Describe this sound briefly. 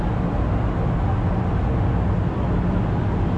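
Steady low drone of a large ferry's engines and machinery on its vehicle deck, running evenly without change.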